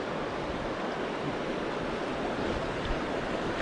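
Fast river current rushing steadily, an even hiss of moving water.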